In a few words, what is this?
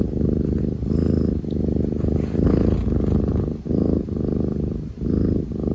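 cat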